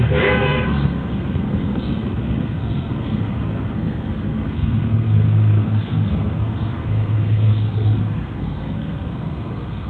Godoy Cruz, Mendoza, Argentina - Barrio y pajaritos.
Entre arboles, pajaros y animalias se funden en el fondo con el ruido de la ciudad.
7 July